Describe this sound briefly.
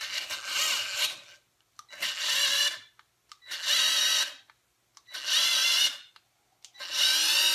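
WORX WX240 4V cordless screwdriver running in reverse to back a long wood screw out of a board. There are five short bursts of motor and gear whine.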